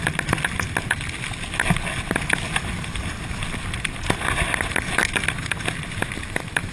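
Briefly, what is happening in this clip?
Mountain bike riding down a rough gravel forest trail: a steady rumble of tyres on gravel with many sharp rattles and knocks from the bike jolting over bumps.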